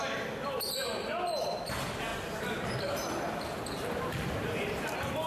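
Basketball game sound in an echoing gym: a ball bouncing on the hardwood court among indistinct players' voices.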